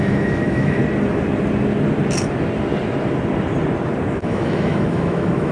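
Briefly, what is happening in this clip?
A steady low engine drone with a faint gliding whine, from an engine somewhere off in the distance.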